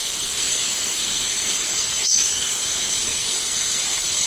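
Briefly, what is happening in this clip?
Outdoor ambience.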